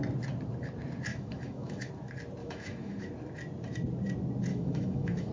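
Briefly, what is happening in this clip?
Light metallic clicks and ticks as a nut is turned by hand onto the threaded clutch-cable adjuster of a Bajaj Pulsar 150 motorcycle, over a steady low hum.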